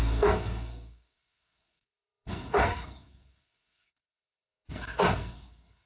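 Three steel-tip darts thudding one after another into a Winmau Blade 5 bristle dartboard, about two and a half seconds apart.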